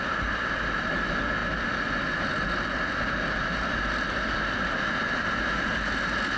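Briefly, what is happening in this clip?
Yamaha WR125R single-cylinder motorcycle cruising at steady road speed.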